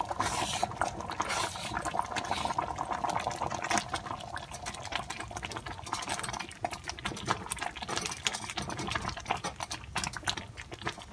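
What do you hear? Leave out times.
Thick rice-and-jaggery mixture bubbling in a steel pot, with many small pops and crackles, while a metal spoon stirs through it. The mixture has cooked down thick.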